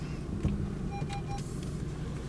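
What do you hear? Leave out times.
Car engine running at low speed, heard from inside the cabin while the car turns around.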